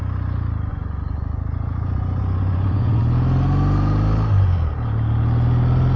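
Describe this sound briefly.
Kawasaki W650 parallel-twin motorcycle engine running while riding, heard from the bike itself.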